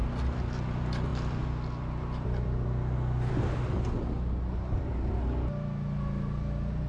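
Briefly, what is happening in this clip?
Engine of heavy construction machinery running steadily at a concrete pour, with faint scrapes and knocks of rakes and shovels working wet concrete. The engine note shifts abruptly a few times.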